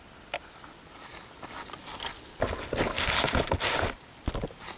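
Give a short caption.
Dry grass crunching and rustling right against a ground-level GoPro as a person steps up beside it and crouches.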